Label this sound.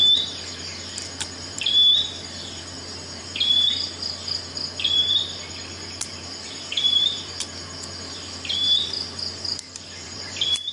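animal calls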